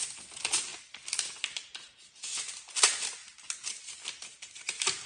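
Paper envelope being folded and handled: irregular crinkling and rustling, loudest about two and a half seconds in.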